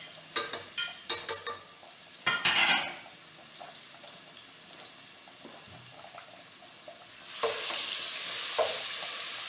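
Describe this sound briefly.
Knife tapping on a glass cutting board as seasoning is chopped.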